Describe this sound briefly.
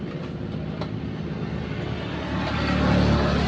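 Small motorcycle engine idling steadily, running after its starter was triggered by jumping the starter-relay wire.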